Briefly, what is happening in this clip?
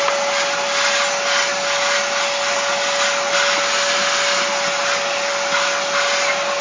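A steady machine noise, a motor running with a constant whine over a rushing sound, with a few light knocks.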